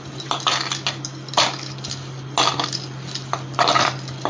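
Hand mashing and kneading a soft boiled-potato mixture in a steel bowl, with irregular clinks and scrapes of the hand against the steel.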